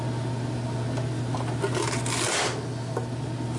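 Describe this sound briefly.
Steady low hum in the room.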